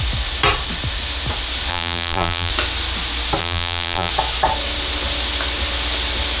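Shredded carrots scraped from a glass bowl into a sizzling electric skillet of pork and tofu filling, with a steady sizzle under a few sharp knocks of the spatula against the bowl and pan.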